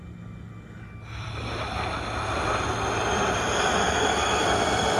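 A man's enraged, drawn-out scream, over a rushing noise that swells from about a second in and keeps growing louder.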